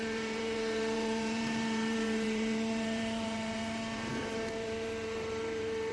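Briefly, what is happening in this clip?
Hydraulic cardboard baler running.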